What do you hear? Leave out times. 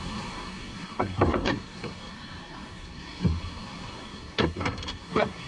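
Irregular metal clicks and knocks as a propeller shaft's coupling is worked onto the drive of a small petrol boat engine by hand, with the engine not running. A steady low rumble of background noise runs underneath.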